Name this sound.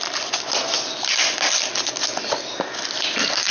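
plastic wrap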